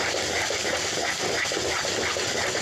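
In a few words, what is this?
spatula stirring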